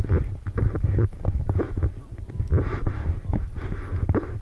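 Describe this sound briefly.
Repeated low thumps and rubbing from a camera riding on a swaying elephant's saddle.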